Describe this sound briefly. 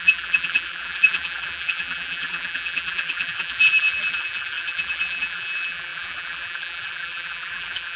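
Open Seagate Barracuda 7200.11 hard drive running with its cover off, a drive already dead from the SD15 firmware fault.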